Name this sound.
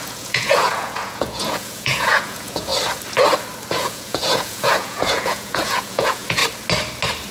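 stirring wok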